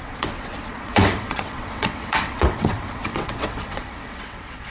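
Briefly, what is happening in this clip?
Scattered clicks, taps and knocks from the plastic case of an Acer Aspire ES1 laptop being handled and taken apart.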